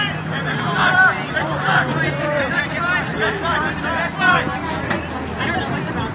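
Distant voices calling out and chattering around a soccer pitch, faint and overlapping. A faint steady low hum runs under the first half.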